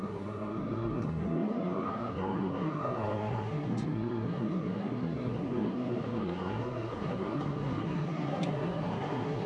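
Car engine heard from inside the cabin, accelerating hard. Its pitch climbs steadily, drops sharply as it shifts up about three and a half seconds in, climbs again and drops with another upshift near the end.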